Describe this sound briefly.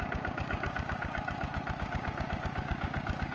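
Kubota RT walking tractor's single-cylinder diesel engine running steadily under load, with a fast, even beat of firing pulses.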